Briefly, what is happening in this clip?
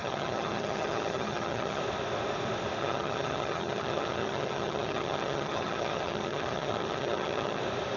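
Glass electric kettle heating water, a steady rushing noise as small bubbles form on the bottom and steam rises, short of a full rolling boil.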